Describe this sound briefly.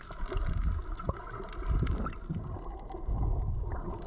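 Underwater sound from a snorkeler's submerged camera: water gurgling and sloshing with irregular low, muffled surges and a steady crackle of fine clicks.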